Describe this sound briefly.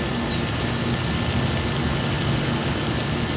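Steady outdoor background rumble and hiss with a faint steady hum.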